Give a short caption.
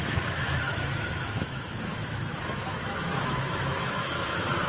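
Steady background hum of motor vehicles, a continuous engine-like rumble.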